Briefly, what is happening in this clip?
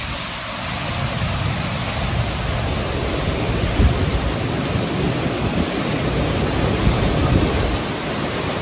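Hurricane wind and torrential rain: a steady hiss of heavy rain, with uneven gusts rumbling and thumping on the microphone.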